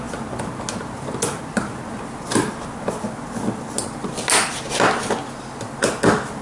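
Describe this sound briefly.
Irregular light clicks and taps of a hand screwdriver working the terminal screws of a lamp receptacle (porcelain-style lamp holder), loosening the screws and fastening the wire ends under them. A few sharper knocks stand out.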